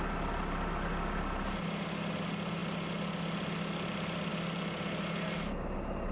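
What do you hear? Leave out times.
Gehl telehandler's diesel engine running steadily under load.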